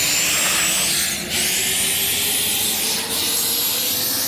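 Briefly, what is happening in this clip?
Small handheld electric blower running, blasting caked dirt out of a clogged air-conditioner condenser coil.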